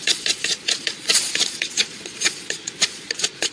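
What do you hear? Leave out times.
A small pen knife whittling a green hazel stick to a point, making a quick run of short scraping, clicking strokes as the blade shaves off slivers of wood.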